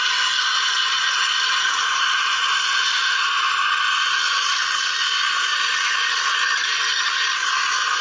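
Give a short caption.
Steam wand of a De'Longhi ECP-series manual espresso machine frothing milk in a stainless steel pitcher, its tip just below the milk surface to draw in air for microfoam.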